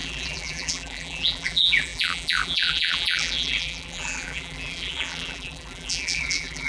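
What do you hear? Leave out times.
Common nightingale singing.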